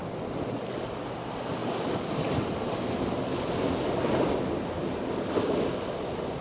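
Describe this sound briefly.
Wind blowing on an outdoor microphone, swelling in gusts several times, over a faint steady engine hum from boats on the water.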